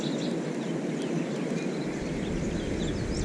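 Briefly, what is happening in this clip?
Small birds chirping in short, repeated calls over a steady outdoor background rush.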